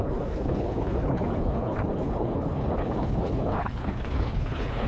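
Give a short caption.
Steady wind rumble buffeting the camera microphone, with water rushing along the hull of a small sailboat moving fast in strong wind.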